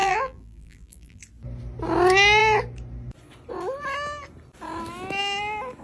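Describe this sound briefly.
Domestic cats meowing.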